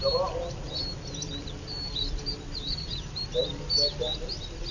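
Small birds chirping faintly: many quick, high twitters one after another, over low steady background noise.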